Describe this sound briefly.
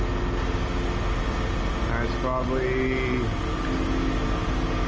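Heavy scrapyard machinery with diesel engines running steadily at a constant pitch, with a few brief rising and falling whines.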